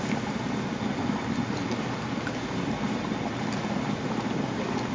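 Steady low rumble of kitchen or stall equipment, with a few faint light clicks as wooden skewers of fish cake are handled over the broth tray.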